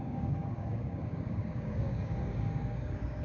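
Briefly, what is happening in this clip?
Duewag MGT6D low-floor tram running on street track with a steady low rumble and a faint whine that fades as it draws away.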